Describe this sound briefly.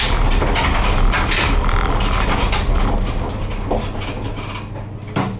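Race car heard from inside its stripped-out, roll-caged cabin: low engine and drivetrain rumble with many rattles and clunks of the bare bodywork, dying away as the car slows.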